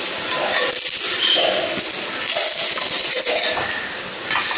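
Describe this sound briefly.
Ragi rottis sizzling and crackling in a little oil on a hot griddle after being flipped. The sizzle flares up now and then.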